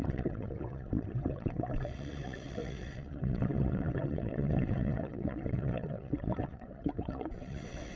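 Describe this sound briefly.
Scuba diver breathing through a regulator underwater.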